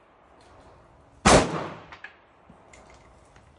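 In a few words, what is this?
rifle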